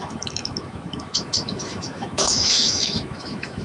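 Computer keyboard typing: scattered light keystrokes, with a short breathy hiss about two and a half seconds in.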